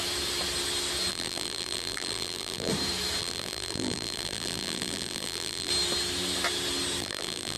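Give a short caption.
Steady whirring machine noise, like a motor or fan running, with a constant hum and low tones that come and go. Scattered light clicks and taps of plastic door-mirror parts being handled and fitted.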